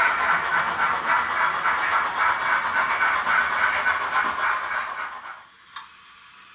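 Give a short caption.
Simulated steam chuffing with hiss from a Roco HO-scale steam locomotive's DCC sound decoder, in a fast, even rhythm as the model runs.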